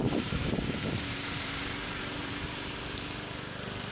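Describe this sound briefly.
MTD 20-inch gas walk-behind lawn mower engine running steadily while the mower is driven across grass by remote control, with a few brief louder low bursts.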